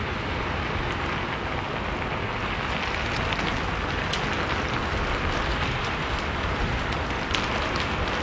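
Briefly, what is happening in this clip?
Steady rain falling, with a low rumble underneath and now and then a sharper single drop ticking.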